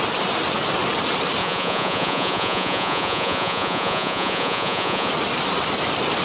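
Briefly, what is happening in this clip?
Steady rain falling on a puddle and leaves: an even hiss flecked with many small drop impacts.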